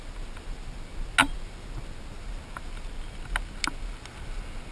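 Handling noise of a small camera being moved and set down on the sand: one sharp click about one and a half seconds in, then a few lighter ticks, over a faint steady hiss.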